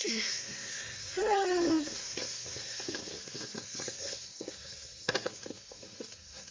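Onions, tomatoes and peppers sizzling in an aluminium pot while a wooden spoon stirs them, with repeated light knocks of the spoon against the pot and one louder knock near the end. A short falling voice sound about one and a half seconds in.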